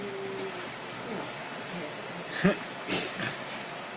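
A tabby cat rolling on a catnip toy makes small sounds: a faint drawn-out note at the start, then two short, louder grunt-like noises about two and a half and three seconds in.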